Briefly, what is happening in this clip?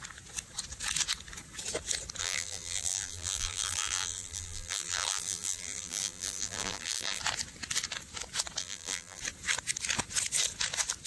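Irregular small clicks, taps and light scraping from hands handling a partly disassembled BlackBerry Q10 smartphone, its plastic frame and circuit board.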